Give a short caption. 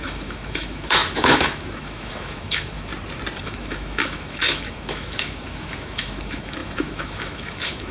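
Boiled blue crabs being eaten by hand: scattered cracks and clicks of shell being broken and chewed.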